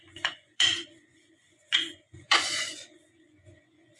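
Wooden rolling pin working pizza dough on a floured countertop: a few short knocks in the first second, another about two seconds in, then a longer scrape of the pin rolling over the dough about two and a half seconds in.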